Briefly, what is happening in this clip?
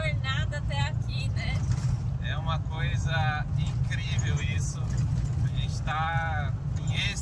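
Steady low rumble of a motorhome's tyres and engine heard inside the cab while driving on a gravel road, with voices talking over it.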